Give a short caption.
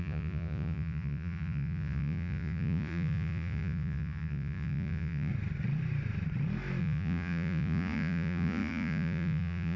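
Kawasaki Ninja 650's parallel-twin engine idling, heard close to the exhaust.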